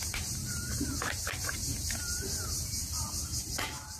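A few sharp plastic clicks, about five, as a toy pistol is handled. Under them run a steady high insect drone and a bird's short curved calls repeating about once a second.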